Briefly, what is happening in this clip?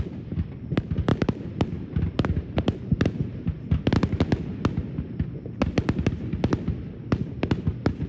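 Aerial fireworks going off in a rapid, irregular string of sharp bangs, dozens of them, over a steady low rumble.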